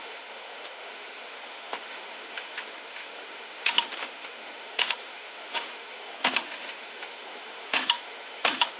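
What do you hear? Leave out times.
Green bamboo being split and worked with a blade.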